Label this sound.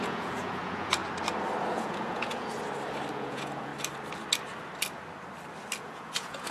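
switch handling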